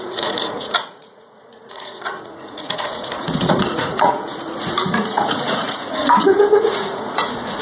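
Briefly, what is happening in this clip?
Light clattering and knocking of hanging plastic chains and toys as a litter of Brittany puppies play in a playpen, with scattered sharp clicks and taps.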